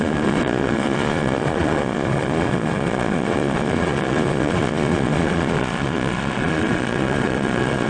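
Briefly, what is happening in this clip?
Ducati 1199 Panigale S's Superquadro V-twin engine running steadily under way, mixed with wind rush.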